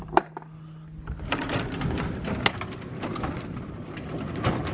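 A metal latch clunks, then a U-Haul truck's rear roll-up cargo door clatters and rattles as it is pushed up, with a few sharper knocks along the way.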